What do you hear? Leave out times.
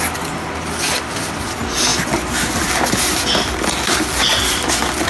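Cardboard shipping box being worked open by hand: cardboard and packing tape rustling and scraping.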